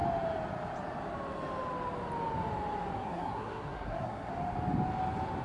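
Police car siren wailing: its pitch sinks slowly for about three seconds, then rises again, over a low rumble.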